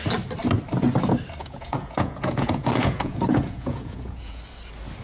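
Small wind-up alarm clock being handled: a run of irregular mechanical clicks and knocks over a few seconds, as its works are worked and it is set down on a bedside table.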